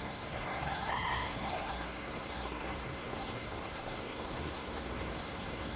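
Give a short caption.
Three rooster crows.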